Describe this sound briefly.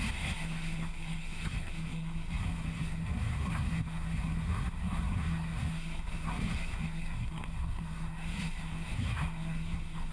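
Rallycross car's engine running under hard throttle with tyre and gravel noise over a dirt course, heard from inside the car, with short knocks from bumps and stones.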